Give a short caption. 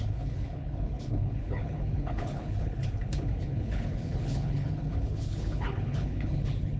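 A metal skimmer ladle scraping and clinking against a large cooking pot and plates as rice is scooped out, heard over a steady low rumble.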